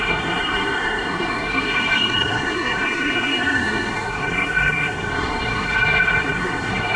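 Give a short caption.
A sustained droning chord of many steady tones held together.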